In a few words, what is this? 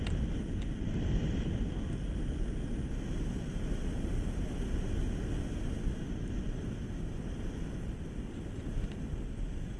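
wind noise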